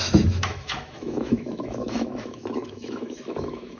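Saarloos wolfdog puppies moving about in a wooden box: a couple of light knocks in the first half second, then soft irregular rustling and small clicks as a puppy noses at a treat held at the hole.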